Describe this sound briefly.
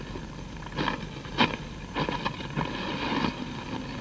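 Footsteps and rustling in dry forest undergrowth: a series of separate crunches and knocks.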